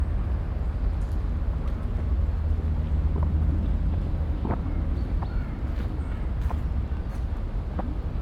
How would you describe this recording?
A beautiful park with lots of water and its inhabitants in Arnhem.